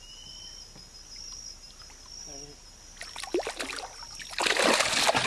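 A hooked fish thrashing and splashing at the water's surface: a short splash about three and a half seconds in, then a louder, longer burst of splashing about four and a half seconds in as it leaps clear of the water.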